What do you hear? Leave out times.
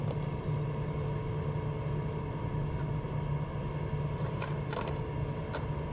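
A steady machine hum with several fixed tones. It is broken by a few sharp skateboard clacks.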